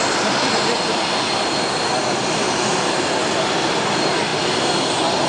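Northrop F-5 fighter's twin General Electric J85 turbojets running at taxi power: a steady jet roar with a thin, high, steady whine over it.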